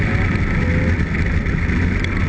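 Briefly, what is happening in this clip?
Two racing snowmobiles, one a Polaris 500XC, revving hard and running at high revs.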